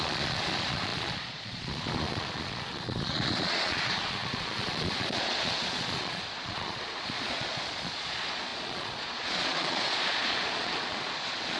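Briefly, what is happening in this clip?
Small sea waves breaking on a pebble beach.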